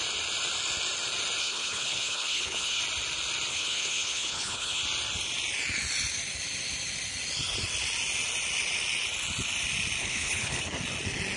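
Zipline trolley pulleys rolling along the steel cable: a loud, steady high whirring hiss that dips in pitch a little past halfway and then steadies.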